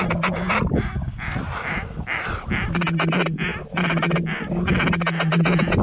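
Mallard duck calls blown in repeated bursts of fast chattering feeder calls, each burst lasting under a second with short gaps between, calling to ducks circling overhead to bring them in.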